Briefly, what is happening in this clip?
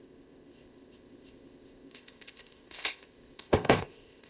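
Handling noises on a wooden workbench as a tape measure, marker, steel rod and locking pliers are used and moved: scattered light clicks and taps.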